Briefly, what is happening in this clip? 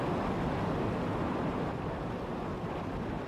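Floodwater rushing, mixed with wind, as a steady even noise with no speech.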